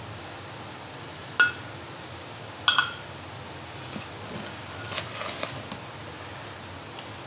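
Hard containers being handled: two sharp, ringing clinks a little over a second apart, then a quick run of lighter clicks and taps, over a steady background hiss.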